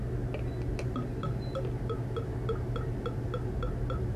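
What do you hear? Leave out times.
Vodka glugging out of a glass bottle upended into a plastic bottle.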